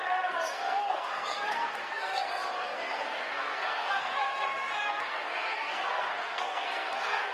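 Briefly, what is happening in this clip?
Basketball game in a gym: a steady din of crowd voices and shouting, with the ball bouncing on the hardwood court and short sharp knocks scattered throughout.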